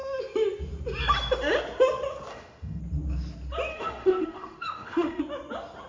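Women laughing and chuckling in several short bouts, with a low rumble underneath twice, about a half and two and a half seconds in.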